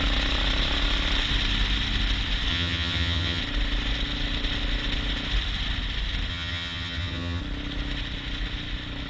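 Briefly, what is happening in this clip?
Suzuki DR650's single-cylinder engine running under way on a dirt road, its note changing several times with the throttle.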